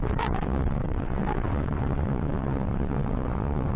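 Wind buffeting the microphone while riding a motorcycle at road speed: a constant, loud, overloaded rumble mixed with engine and road noise.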